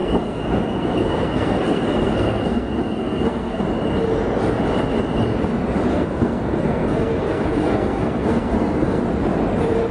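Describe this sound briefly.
New York City subway R160 train pulling out of a station and running past along the platform: a loud, steady rumble of wheels on rail with a high, thin screech.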